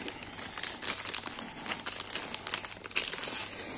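A thin clear plastic bag crinkling and rustling as large cards are slid out of it and the bag is handled: an irregular run of small crackles.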